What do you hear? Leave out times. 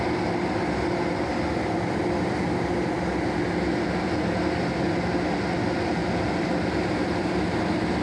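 Large centrifugal blower of a cotton seed dryer, driven by an electric motor, running: a loud, steady drone with a constant low hum that does not change.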